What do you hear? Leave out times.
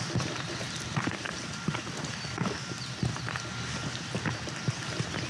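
Footsteps walking slowly over wet asphalt and pine-needle litter: faint, irregular scuffs and clicks, a few of them sharper.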